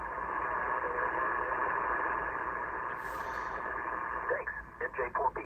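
Receiver hiss from a 1991 Yaesu FT-890/AT HF transceiver's speaker, tuned to lower sideband on the 80-meter band, the sound cut off above the narrow voice passband. In the last second and a half a faint, choppy single-sideband voice from a distant contest station comes through the noise.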